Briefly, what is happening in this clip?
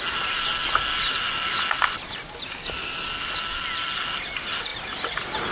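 Forest ambience: a steady high-pitched drone that breaks off and resumes a few times.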